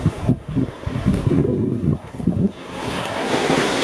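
Wind buffeting the camera microphone over the wash of small waves on a sandy shore. A hissing swell of surf is strongest in the first half-second and builds again near the end.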